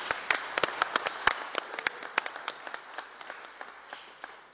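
Audience applauding, a dense patter of claps that is loudest at the start and gradually thins and dies away near the end.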